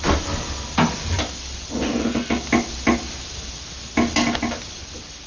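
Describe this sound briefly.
Hand-operated altar-bread wafer press being worked: irregular metal clanks and knocks from its lever and hinged plates.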